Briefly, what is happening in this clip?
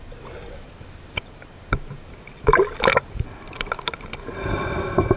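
Water and handling noise picked up by a camera filming underwater.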